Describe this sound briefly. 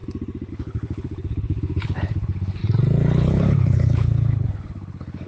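Enduro motorcycle engine idling with a steady, rapid chug.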